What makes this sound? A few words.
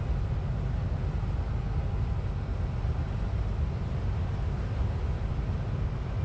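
truck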